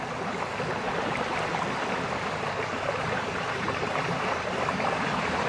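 Ocean surf breaking and washing against rocky sea cliffs: a steady rushing noise that grows a little louder toward the end.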